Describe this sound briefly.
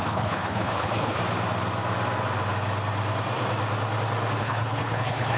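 Freight wagons rolling past behind a Class 66 diesel locomotive, their wheels squealing in several steady high tones that slide slightly lower.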